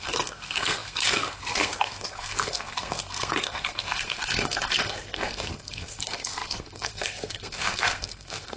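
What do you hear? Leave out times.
German Shepherd eating from a wooden board close to the microphone.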